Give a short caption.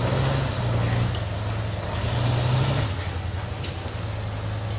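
Heavy log truck's engine pulling.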